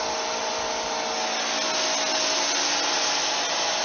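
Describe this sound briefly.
Homemade micro jet propane burner running flat out: a steady rushing roar of high-velocity air and burning propane.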